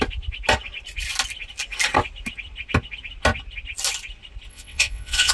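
Hammer striking the top of a wooden stake, driving it into a packed earth floor: a series of sharp, irregularly spaced knocks, about seven or eight in all, the loudest about a second in.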